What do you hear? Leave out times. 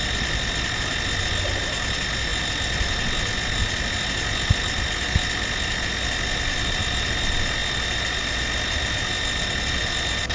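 CNC-converted benchtop milling machine's 3/8-inch end mill cutting metal at about 3,100 RPM with a 1/10-inch depth of cut.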